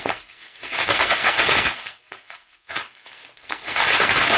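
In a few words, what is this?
packaging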